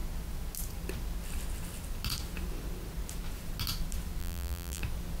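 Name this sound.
computer mouse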